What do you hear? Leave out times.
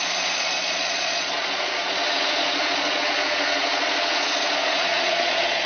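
Belt grinder running with a steel knife blade pressed against the abrasive belt: a steady grinding hiss over the even hum of the machine.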